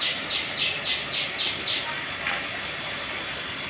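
A bird calls a quick run of about seven short falling notes in the first two seconds, over steady outdoor background noise. About two and a half seconds in, scissors snip once as an okra pod is cut from the plant.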